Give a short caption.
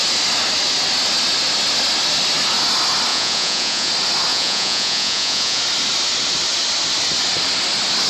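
Steady, loud hiss of a high-pressure water spray from a pressure-washer wand, striking the car's wet paintwork.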